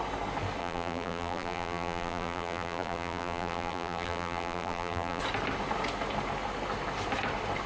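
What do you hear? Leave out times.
Kitchen knife cutting vegetables on a bamboo cutting board.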